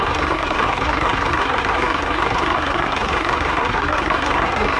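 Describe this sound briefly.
Tractor engine running steadily at a low, even idle.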